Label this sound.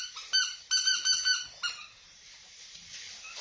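squeaky toy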